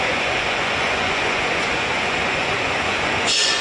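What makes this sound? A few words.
circular sawmill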